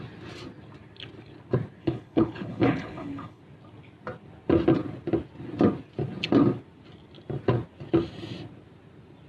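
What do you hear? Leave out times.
Eating rice by hand from a steel plate: irregular clusters of short wet clicks and smacks from chewing and from fingers working the rice against the plate.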